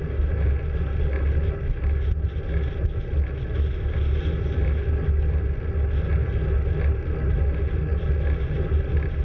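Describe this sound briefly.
Wind buffeting the microphone of a handlebar-mounted camera on a moving road bike: a loud, steady low rumble.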